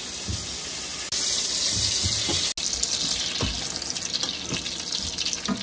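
Butter sizzling as it melts in a stainless steel saucepan on an electric stove: a steady hiss with a few soft knocks, briefly breaking off about three seconds in.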